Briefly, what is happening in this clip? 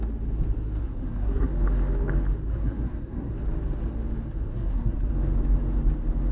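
Steady low rumble of a car driving on a wet road, heard from inside the cabin, with a few short squeaks in pairs.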